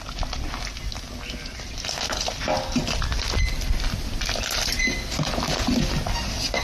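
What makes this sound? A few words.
handling noise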